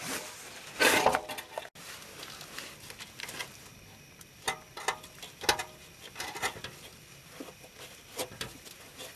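Irregular knocks, scrapes and light metallic clanks as a Toyota Solara's loosened muffler is pried and worked off its rubber hangers with a flat screwdriver, with a louder, briefly ringing clatter about a second in.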